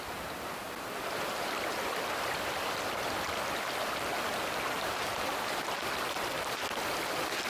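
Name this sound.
stream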